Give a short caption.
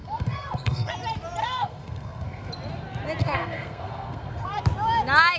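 Sneakers squeaking on a hardwood gym floor in short chirps and a basketball bouncing during play.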